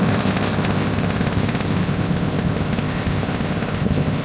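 Small river boat's engine running steadily with a rapid low chugging.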